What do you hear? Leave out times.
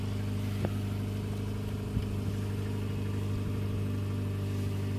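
Subaru Legacy's 2.2 flat-four engine idling steadily. Over it come a few sharp knocks and clunks from the worn driver's door being opened and moved.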